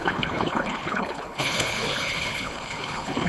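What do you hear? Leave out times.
Scuba regulator breathing heard underwater.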